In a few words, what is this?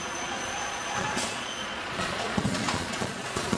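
packaging machine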